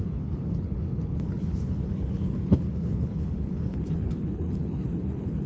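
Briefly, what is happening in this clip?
Steady low rumble of a moving vehicle, with a few faint clicks.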